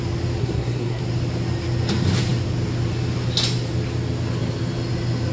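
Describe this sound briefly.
Steady mechanical hum of workshop equipment, with a few light clicks of bolts and small metal parts being handled.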